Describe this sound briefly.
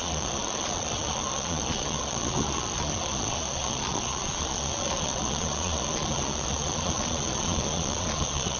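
Night insect chorus, crickets keeping up a steady high-pitched trill without a break, over a low rumbling background noise.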